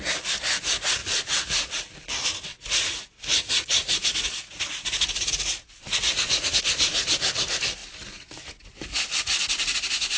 sandpapering wooden surface
scraping, work, wood, sandpaper, woodwork